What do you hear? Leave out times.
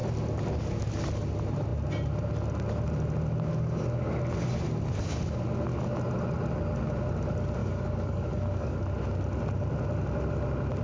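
City bus running along the road, heard from inside the cabin: a steady low engine drone with road noise.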